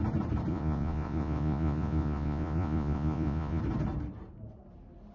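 ALDKitchen electric milk tea shaker (120 W, double stainless-steel frame) running, its motor swinging the cup frames back and forth. The sound starts at once, runs steadily for about four seconds, then winds down and stops.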